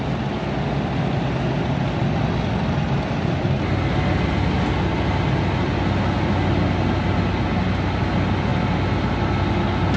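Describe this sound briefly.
Diesel engine of an asphalt paver running steadily as it lays asphalt.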